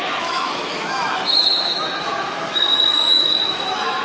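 Spectators chattering in a large gym hall, with two long, steady high-pitched tones, one about halfway through and a longer one near the end.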